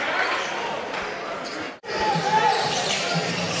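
Basketball bouncing on a hardwood court in a large indoor hall, with the hall's murmur behind it. The sound drops out for an instant about halfway through.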